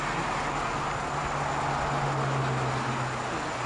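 Road traffic passing on a city street, with one vehicle's low engine drone growing louder about one and a half seconds in and fading away near the end.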